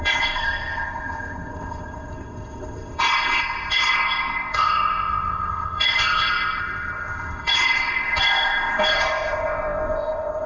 The astronomical clock in Olomouc is unique in its design -though it is originally Renaissance, the external part has been completely rebuilt after the WWII in order to celebrate communist ideology. Today a weird open-air memento of how lovely a killing beast can appear to those, who know nothing.
wwwOsoundzooOcz